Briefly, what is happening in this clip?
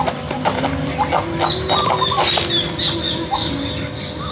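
Birds around a yard: short chirps and calls repeating irregularly.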